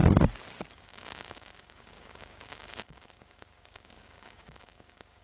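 Sound of an old-style film countdown leader: a heavy low thump at the start, then scattered clicks and crackles of worn film over a faint hiss.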